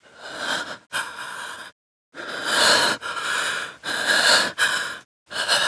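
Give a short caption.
A person breathing heavily, about ten separate faint breaths in and out with short silent gaps between them, the sound of exhaustion after a fight.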